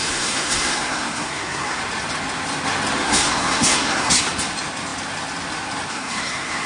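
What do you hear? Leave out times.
An RFC 4-4-1 water filling machine for 5-litre bottles (four rinsing nozzles, four filling nozzles, one capping head) running.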